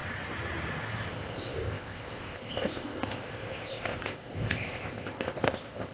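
A dove cooing softly, with low rounded calls, over faint outdoor background. In the second half come several sharp clicks and knocks of kitchen items being handled.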